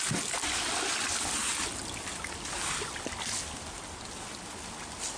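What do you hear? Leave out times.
Brook water flowing steadily.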